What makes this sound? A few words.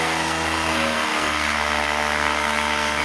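electric drill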